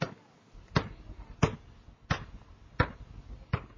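A basketball dribbled on a concrete patio: six bounces at a steady pace, about one every 0.7 seconds.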